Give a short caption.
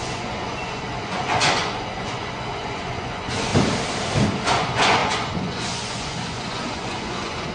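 Steady machinery and air-handling hum of a factory floor, with irregular sharp knocks and clacks from parts and tools being handled, more than a dozen scattered through.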